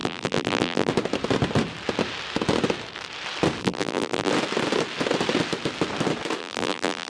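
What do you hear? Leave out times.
Fireworks display: many aerial shells bursting in rapid, near-continuous succession.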